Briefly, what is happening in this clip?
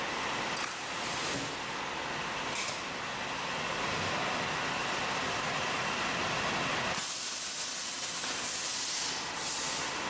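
High-frequency blister-packaging sealing machine and the factory machinery around it running with a steady mechanical hum.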